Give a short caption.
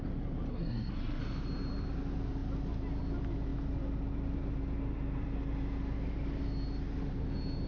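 Road-vehicle noise.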